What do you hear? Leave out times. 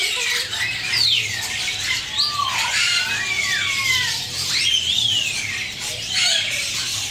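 A dense chorus of many caged parrots and parakeets chirping and squawking at once: overlapping short, high calls that slide up and down in pitch, with a faint steady low hum beneath.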